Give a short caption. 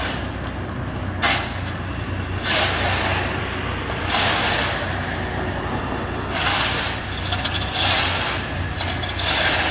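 Street roadworks noise: a machine's engine running steadily with a low hum.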